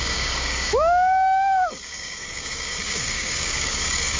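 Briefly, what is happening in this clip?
Steady rush of a boat's engine and churning water during a fight with a giant bluefin tuna on rod and reel.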